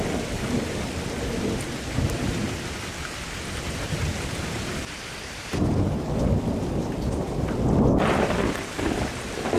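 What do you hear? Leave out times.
Thunderstorm: steady rain with rolling thunder.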